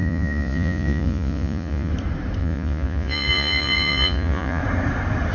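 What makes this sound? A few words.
tram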